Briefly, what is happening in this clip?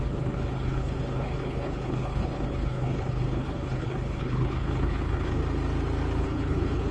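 Small gasoline engine of a NorthStar 37-ton log splitter running steadily while splitting firewood.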